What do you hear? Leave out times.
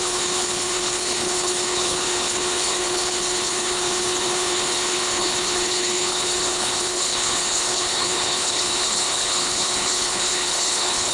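MIG welding arc in short-circuit transfer on thin 1/16-inch plate, set at 17–18 volts for a spatter-free weld.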